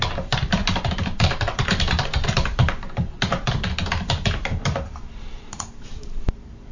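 Typing on a computer keyboard to enter sign-in details: a fast, continuous run of keystrokes for about six seconds, then a few scattered key presses near the end.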